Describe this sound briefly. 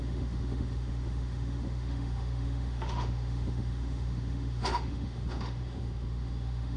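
Takeuchi TB230 mini excavator's Yanmar 1.6 L three-cylinder diesel running steadily as the boom and arm work. A few sharp clanks cut in.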